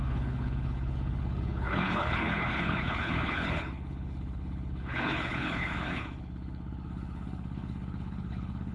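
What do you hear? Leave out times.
Hamm HD10 tandem road roller's diesel engine running steadily as the roller drives over paving stones with its drum vibration engaged.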